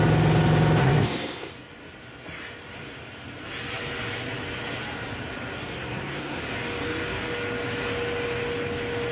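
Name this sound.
vacuum cleaner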